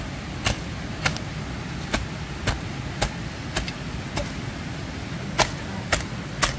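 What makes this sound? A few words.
knocking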